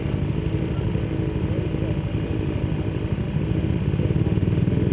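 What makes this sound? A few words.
UTV engine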